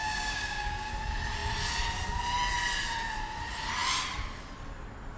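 Five-inch FPV quadcopter's four brushless motors (T-Motor MCK 2207.5, 1910KV) with tri-blade props whining in flight. The pitch drifts up and down with the throttle, rises briefly about three and a half seconds in, then eases off near the end.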